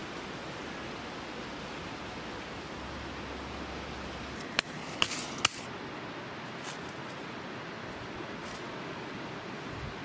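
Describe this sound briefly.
Steady rush of a river running over rocks.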